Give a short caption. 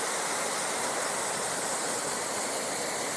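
Waterfall running in flood, a normally trickling fall swollen with high water, giving a steady, continuous rush of falling water.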